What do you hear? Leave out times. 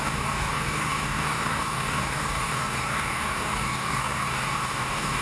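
Open-cockpit biplane's engine and propeller running steadily at climb power through lift-off and the climb-out, with wind rushing over the outside-mounted camera.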